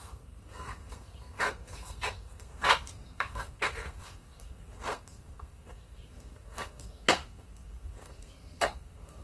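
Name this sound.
knife on tin can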